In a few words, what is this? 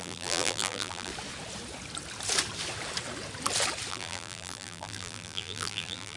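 water splashing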